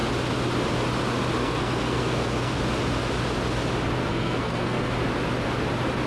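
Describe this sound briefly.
Steady vehicle noise in two parts.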